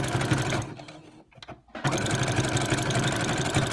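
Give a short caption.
Electric sewing machine stitching a zigzag seam in two runs.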